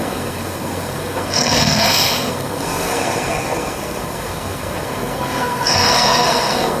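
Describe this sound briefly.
A man snoring in his sleep.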